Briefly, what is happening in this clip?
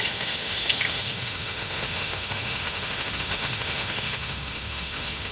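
Pejerrey fish frying in hot oil.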